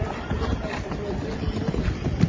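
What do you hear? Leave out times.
A show-jumping horse's hoofbeats cantering on sand footing.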